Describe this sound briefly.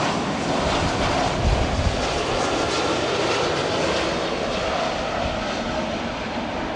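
Jet airliner's engines on landing approach.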